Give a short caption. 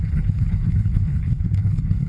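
The Piper PA-28-161 Warrior's Lycoming O-320 four-cylinder engine and propeller run steadily at low landing power, heard inside the cabin.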